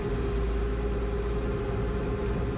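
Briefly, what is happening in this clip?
Telehandler's diesel engine running steadily under load, heard from inside the cab.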